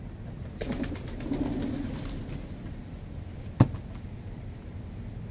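A bird's wings flapping in a quick run of claps, starting about half a second in and lasting about a second and a half, followed a moment later by one sharp knock.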